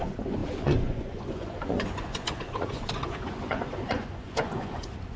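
Boat trailer hand winch being worked: irregular metallic clicks and clunks from the winch, its ratchet and the strap hook, the loudest about half a second in.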